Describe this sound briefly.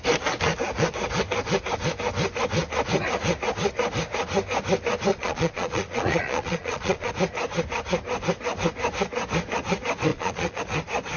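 Hand saw with a red handle cutting through a dry, dead log.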